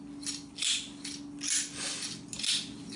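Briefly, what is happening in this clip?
Safety wire twister pliers being worked to spin 16-gauge copper wire.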